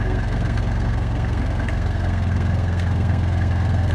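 Boat engine running steadily, a low drone that grows a little stronger about two seconds in, with a faint tick repeating about every 0.7 seconds.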